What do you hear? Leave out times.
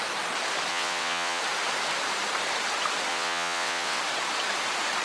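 Steady rain falling, an even hiss of many small drops that holds constant without let-up.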